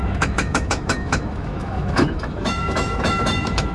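Historic tram's warning bell rung in rapid repeated strokes, in two runs, about half a second in and again from about two-thirds of the way through, over the low rumble of the tram running on its rails.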